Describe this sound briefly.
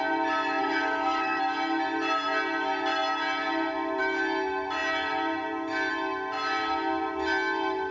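A single swinging church bell, bell 4 of the peal, ringing full and steady. It is struck at an even, regular pace and each stroke rings on into the next.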